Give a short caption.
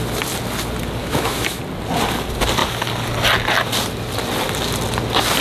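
Irregular crunching and rustling of dry leaves and brush, with scattered short crackles, as a potted wild lime shrub in a plastic nursery pot is moved into place by hand.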